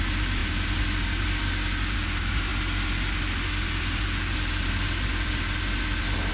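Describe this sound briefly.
Robin DR400 light aircraft's piston engine and propeller running steadily in flight, heard from inside the cockpit as a constant drone mixed with airflow noise.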